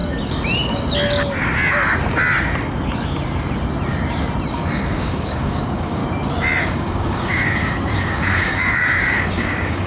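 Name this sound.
animal calls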